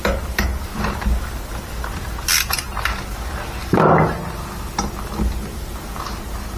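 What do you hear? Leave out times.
Hand tools being handled on a moped engine during cylinder removal: a socket ratchet and socket clinking and clicking in scattered single knocks.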